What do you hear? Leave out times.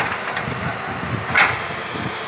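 Sharp metallic clangs of steel striking steel at a borewell drilling rig's drill head.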